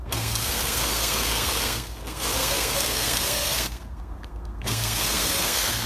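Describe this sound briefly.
Traxxas TRX-4 radio-controlled crawler's motor and gears whirring in repeated throttle bursts, its tyres spinning and churning in dry leaves and snow as it sits stuck.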